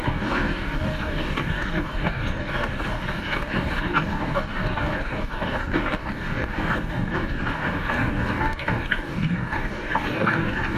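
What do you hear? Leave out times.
Wind buffeting a boat-mounted camera's microphone, mixed with water rushing and spraying off the hulls of a Hobie Tiger Formula 18 catamaran sailing at speed. The noise is loud and steady.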